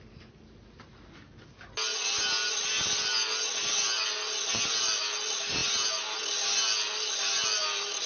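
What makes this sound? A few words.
angle grinder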